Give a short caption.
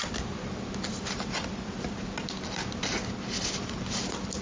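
Yu-Gi-Oh trading cards being slid into and out of plastic card sleeves and handled by hand: faint, scattered soft swishes and clicks.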